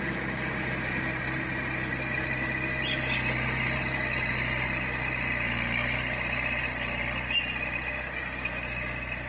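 Diesel engine of heavy earthmoving machinery running steadily, with a steady higher whine over it and a single sharp knock about seven seconds in.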